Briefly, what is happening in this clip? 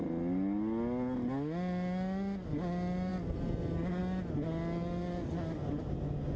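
Yamaha YZ125 two-stroke single-cylinder dirt bike engine being ridden hard, its pitch climbing repeatedly as it revs up through the gears. Short throttle cuts come a handful of times, and it holds a steady pitch in between.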